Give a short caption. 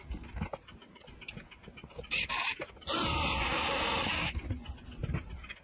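Scattered clicks, taps and knocks of a screwdriver working the screws of concealed cabinet-door hinges and of cabinet doors being handled and fitted.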